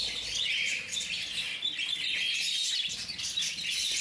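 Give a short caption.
A flock of budgerigars chattering and chirping continuously, many birds at once.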